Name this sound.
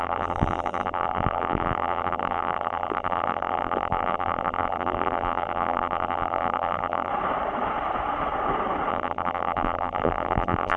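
underwater noise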